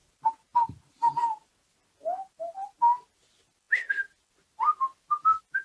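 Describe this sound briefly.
A man whistling a tune of short, clipped notes, the later notes pitched higher than the first ones.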